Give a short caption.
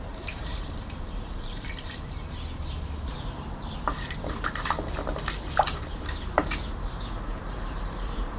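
Oil heating and sizzling in a clay cooking pot, with scattered crackles and pops through the sizzle.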